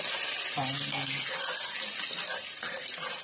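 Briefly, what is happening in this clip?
Hot coconut-oil tempering of mustard seeds, dried red chillies and curry leaves poured into a pot of curry, hitting it with a sudden loud sizzle that goes on as a steady hiss and slowly dies down. A steel ladle stirs and clicks against the pot.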